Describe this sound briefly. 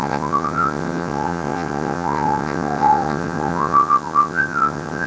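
Steady road and engine noise inside a moving car's cabin.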